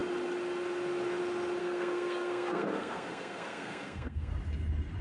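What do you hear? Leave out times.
Passenger train running on its rails.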